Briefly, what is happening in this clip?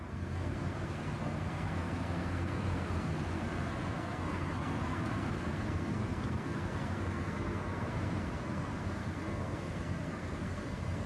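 Electric blower fans of many Christmas inflatables running together.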